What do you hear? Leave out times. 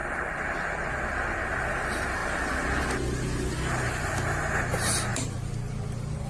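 Puxing PX-247UR radio's speaker hissing with static, untuned between stations.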